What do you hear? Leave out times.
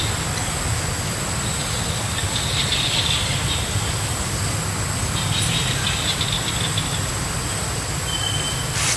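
Steady low rumbling background noise with a faint high buzzing that comes and goes.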